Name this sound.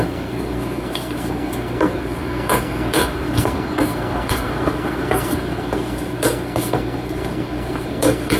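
spoon and bowl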